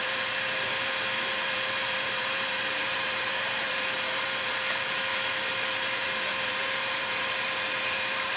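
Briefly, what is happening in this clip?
A steady electric whirring hum with a few fixed tones, like a small motor and fan running.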